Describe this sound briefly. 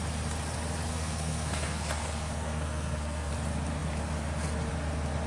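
Komatsu PC200 long-arm excavator's diesel engine running under working load, with a steady whine over the engine that shifts a little in pitch as the arm moves.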